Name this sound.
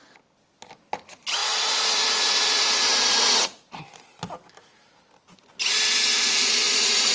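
cordless drill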